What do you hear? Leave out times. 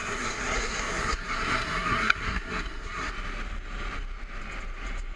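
Kawasaki KX65 single-cylinder two-stroke dirt bike engine heard from on the bike.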